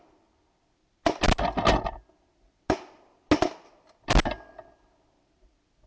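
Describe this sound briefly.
Several hunters' shotguns firing in ragged volleys: about a dozen sharp shots, some in quick clusters of three or four, each trailing off briefly.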